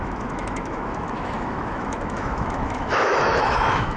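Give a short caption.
Steady wind and road noise from riding a bicycle.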